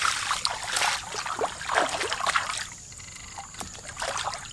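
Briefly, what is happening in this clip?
Water splashing and sloshing in short, irregular bursts, with brief pauses between them.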